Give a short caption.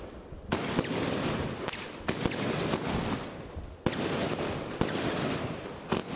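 Two Weco Goldfinger 21-shot, 30 mm firework cakes firing together: a near-continuous run of launches and bursts, with the gold crackling stars crackling between the shots.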